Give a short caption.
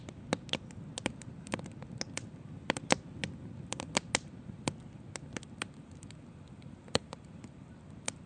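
Open fire crackling, with many irregular sharp pops of varying strength over a steady low rush.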